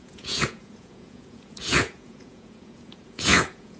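A pet sneezing three times, the sneezes about a second and a half apart.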